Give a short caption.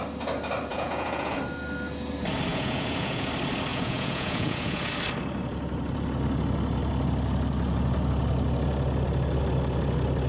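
Rear-loader garbage truck's packer hydraulics running with a steady whine while a warning alarm beeps over and over.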